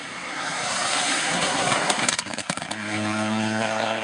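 Mitsubishi Lancer Evo rally car with a turbocharged four-cylinder engine, approaching at speed with its engine and tyre noise growing steadily louder. A few sharp pops come as it passes, then a steady engine note holds as it drives away.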